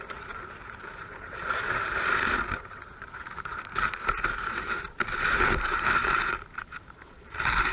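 Underwater scraping and rustling in irregular bursts as the camera housing and speargun brush through seagrass and weed, with a sharp knock about five seconds in.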